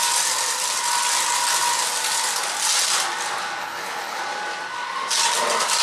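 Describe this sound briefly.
Cecotec Conga Popstar 4070 cordless stick vacuum running in eco mode, a steady motor whine.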